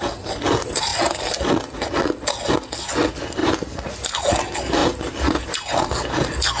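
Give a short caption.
A person biting and chewing mouthfuls of soft, flaky crushed ice close to the microphone: a dense, continuous run of crisp crunches.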